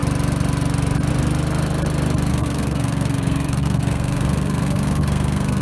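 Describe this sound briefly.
Briggs & Stratton single-cylinder four-stroke engine on an old Beuti-cut push mower running steadily, freshly revived with cleaned points and a newer carburettor.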